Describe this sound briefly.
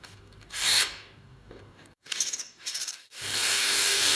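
Power drill boring into the chipboard edge of a mitred panel through a drill jig: a few light knocks and short bursts as the jig and bit are set.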